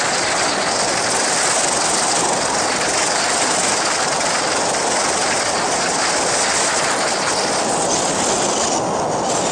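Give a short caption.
Steady rushing noise of wind and a propeller engine from an ultralight flying boat with an inflatable hull, in flight low over the sea. Wind on the microphone.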